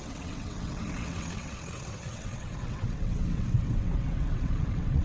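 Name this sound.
diesel engine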